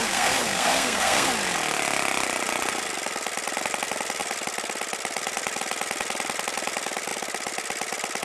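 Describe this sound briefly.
OS FS-95V four-stroke glow model-airplane engine turning a 14x6 propeller.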